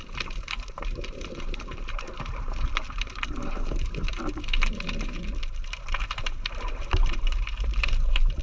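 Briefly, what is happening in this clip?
Underwater ambience heard through a camera housing: a dense, steady crackle of tiny clicks over a low rumble of moving water.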